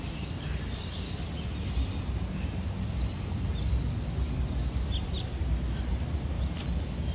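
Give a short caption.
Outdoor park ambience: a steady low rumble with scattered short bird chirps.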